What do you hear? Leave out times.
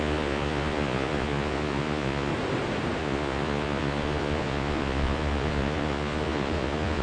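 Steady rushing of river water pouring over a long, low weir.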